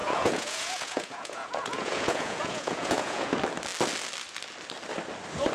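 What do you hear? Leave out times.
Fireworks and firecrackers going off without a pause: a dense string of sharp bangs and crackling pops that overlap one another.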